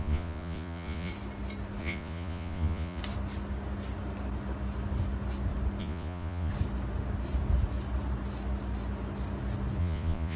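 Hand tools at a workbench: irregular light clicks and small scrapes, over a steady low hum.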